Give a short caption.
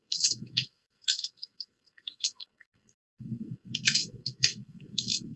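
Small pieces of fusing glass clicking against each other and against a glass sheet as they are picked up and set down, in scattered light clicks.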